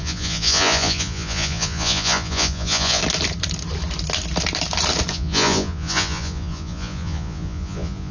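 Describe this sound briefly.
The wrapper of a Topps baseball card pack being torn open by hand.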